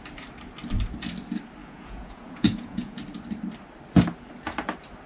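Scattered small clicks and knocks of metal and plastic parts as a guide attachment is fitted to an unplugged Makita compact trimmer router. Two sharper knocks come about a third and two thirds of the way through.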